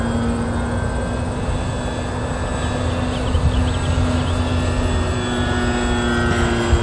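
Small propeller-driven airplane flying past, its engine a steady drone that shifts to a higher note about four and a half seconds in.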